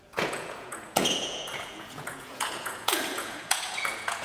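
Table tennis rally: the ball clicking sharply off bats and table about twice a second, starting a moment in, each hit echoing in a large sports hall.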